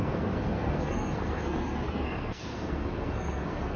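Steady city traffic noise from large road vehicles passing, with a short high hiss about two and a half seconds in.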